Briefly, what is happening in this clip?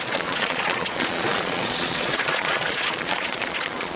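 Sauced chicken wings sizzling on the hot top rack of a gas barbecue as they are laid on, an even hiss with a fine crackle.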